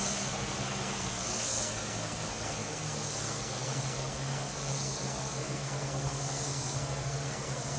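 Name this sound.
cicadas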